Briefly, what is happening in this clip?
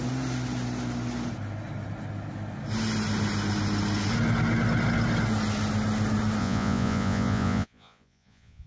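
Small petrol engines running in a run of short clips: a backpack brush cutter with a rice-reaping head cutting rice stalks, and a mini rice thresher running as rice bundles are fed into its drum.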